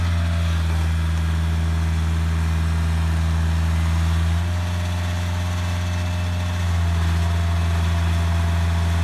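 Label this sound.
excavator engine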